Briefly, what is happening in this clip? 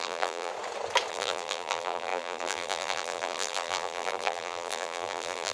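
Logs burning in a fireplace, crackling steadily.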